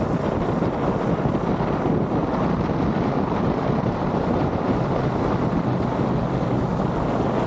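Motorcycle riding downhill: steady wind noise on the microphone, with the engine running underneath.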